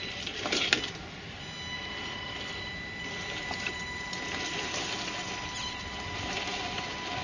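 Electric drive of an HB Toys R1013 RC rock crawler giving a steady, high, constant-pitch whine as it creeps slowly up a concrete block step, with a couple of sharp knocks about half a second in. The whine stops just before the end.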